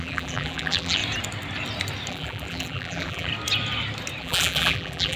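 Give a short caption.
Birds chirping on and off.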